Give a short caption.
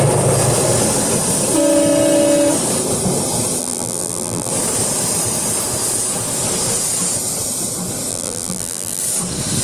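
Narrow-gauge steam locomotive blowing steam from its cylinder drain cocks.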